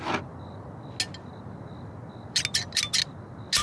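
Scissors snipping through hair: a few scattered snips, then a quick run of about five snips past the middle, and one more near the end.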